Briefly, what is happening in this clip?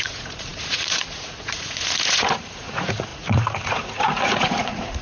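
Hands digging and splashing in shallow muddy water, a run of irregular wet splashes.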